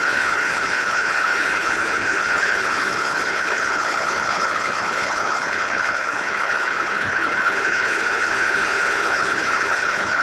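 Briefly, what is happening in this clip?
Paramotor engine and propeller running steadily in flight: a loud, even drone with a high-pitched whine on top.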